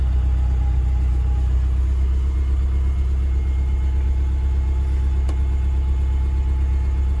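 Engine idling with a steady low rumble, heard from inside a pickup truck's cab.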